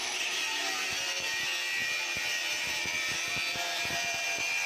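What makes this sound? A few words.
angle grinder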